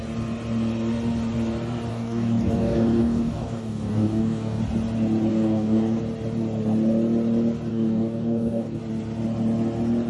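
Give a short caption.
Off-road vehicle's engine running hard at high revs under load as it ploughs through deep mud and water. The pitch holds fairly steady, with small rises and dips.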